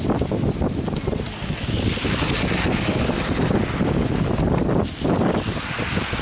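Wind buffeting the microphone of a camera riding along on a moving bicycle: a loud, continuous low rumble. A hiss swells in the middle and fades again.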